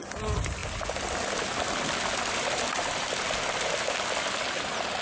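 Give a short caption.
Steady outdoor background hiss.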